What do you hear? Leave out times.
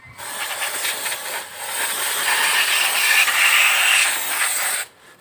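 Aerosol brake cleaner hissing from a spray can onto a front disc-brake caliper in two long bursts.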